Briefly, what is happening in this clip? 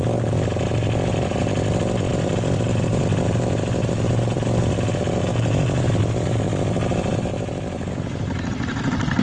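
Fishing boat's engine running steadily with a low hum.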